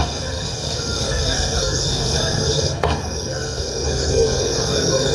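Sharp chopping knocks of an axe striking wood, about three seconds apart, over a steady high-pitched buzz like crickets.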